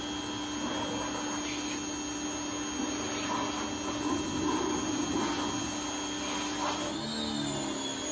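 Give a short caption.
Small electric pressure washer running steadily with a constant motor hum and whine, its water jet spraying against a plastic wheelie bin.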